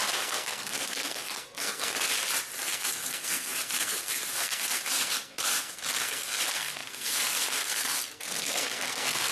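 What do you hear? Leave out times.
Baking parchment paper crinkling and rustling as hands roll and press a filled dough log inside it.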